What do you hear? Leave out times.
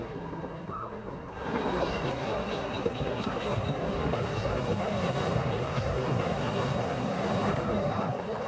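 Hippopotamus bulls charging through a shallow river: heavy splashing and churning water, with a few short animal calls.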